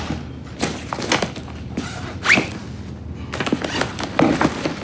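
Scattered light clicks and knocks of small objects being handled and set down on a workbench, with a brief squeak about halfway through and a quick run of clicks near the end.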